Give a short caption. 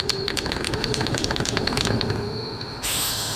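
Aerosol spray-paint can shaken hard, its mixing ball rattling in quick clicks.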